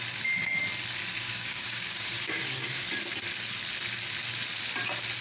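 Chicken, liver and vegetables sizzling in oil in an aluminium pot, stirred with a metal spoon that knocks and scrapes against the pot a few times.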